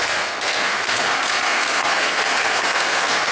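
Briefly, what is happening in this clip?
Arena crowd applauding.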